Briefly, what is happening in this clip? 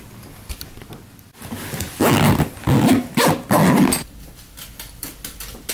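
A zipper on a fabric travel bag being pulled in several quick strokes, with the bag's fabric rustling.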